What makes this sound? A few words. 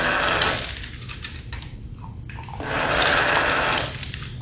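treat dispenser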